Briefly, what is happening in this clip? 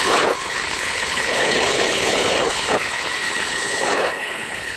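Zip line trolley's pulley wheels running along the steel cable: a whine that climbs in pitch as the rider picks up speed, holds steady.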